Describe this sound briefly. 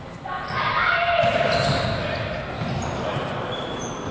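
Volleyball rally in a gymnasium: several sharp thuds of the ball being struck, under continuous shouting from players and spectators. Everything echoes in the large hall.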